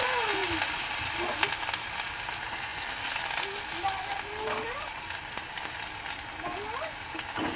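Chopped garlic and ginger sizzling in hot oil in a wok: a steady crackling hiss that slowly grows a little quieter.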